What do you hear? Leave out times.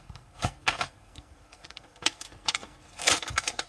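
Scattered sharp taps and clicks of rubber stamping: a stamp on its block tapped onto an ink pad and pressed onto paper.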